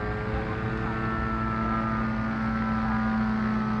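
MVVS 58 Pro Sport gas engine of an RC aerobatic plane in flight, running at high throttle. Its pitch rises as the throttle opens at the start, then holds steady at high revs.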